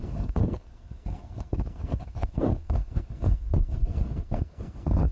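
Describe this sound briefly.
Wooden ear-cleaning sticks scraping and tapping on the metal mesh grilles of a microphone, very close up. The sound is an irregular run of short scratchy strokes and small clicks, with a few louder scrapes.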